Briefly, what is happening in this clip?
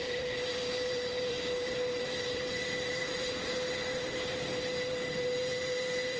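The Airbus A400M Atlas's four Europrop TP400 turboprop engines are running on the ground, their eight-bladed propellers turning. They make a steady, loud whine and drone with several tones.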